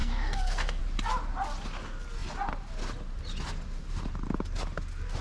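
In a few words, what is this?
footsteps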